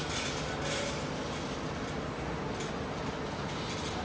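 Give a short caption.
Snack pellet (fryum) production machinery running steadily: a continuous mechanical din over a low motor hum.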